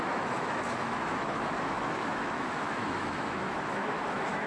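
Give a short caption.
Steady road traffic noise from cars passing on the adjacent street, swelling and easing as vehicles go by.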